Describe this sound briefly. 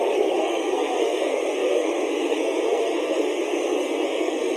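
Steady, static-like hiss of background noise, with no other event.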